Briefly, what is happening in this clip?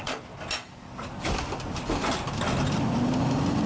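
Garbage truck engine running at raised revs to power the hydraulics of a Leach 2R III rear-loader tipper as a steel dumpster is tipped and lowered, with metal clanks and bangs from the container.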